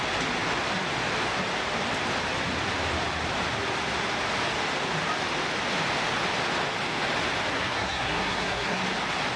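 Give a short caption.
Coconut-rice batter sizzling in the cups of a hot kanom krok pan: a steady, loud hiss.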